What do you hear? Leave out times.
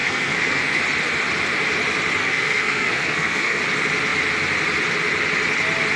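Loud, steady machinery noise in a stone workshop, an even hiss-like drone that runs on without breaks or changes.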